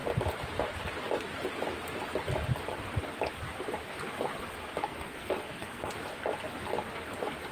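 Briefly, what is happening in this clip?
Hand-milking a cow.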